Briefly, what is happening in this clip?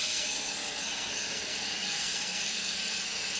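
Bandsaw sawmill running, its engine and band blade making a steady mechanical hum.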